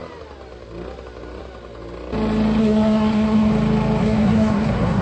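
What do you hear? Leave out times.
A walk-behind petrol lawn mower engine runs steadily at working speed.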